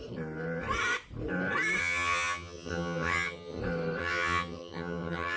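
Piglet squealing while held down and castrated: about five loud, shrill squeals, roughly one a second.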